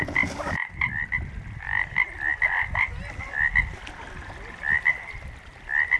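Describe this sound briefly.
Frogs croaking at a pond: short calls repeated in quick clusters throughout.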